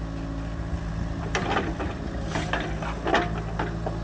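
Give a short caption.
Small agricultural excavator's engine running steadily under work, with scattered knocks and scrapes from the machine working.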